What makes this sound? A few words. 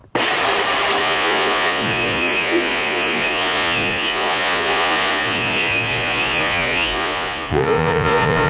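power tools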